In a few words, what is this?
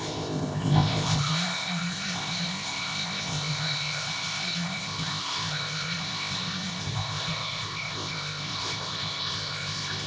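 chainsaw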